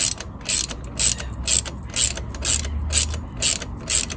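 Ratchet wrench clicking in quick back-strokes, about two a second, as a bolt on a motorcycle's rear brake caliper mounting is tightened.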